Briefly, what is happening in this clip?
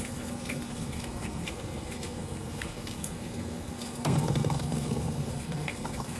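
A prairie dog gnawing a piece of corn on the cob, scattered small crunching clicks over a steady hiss and low hum.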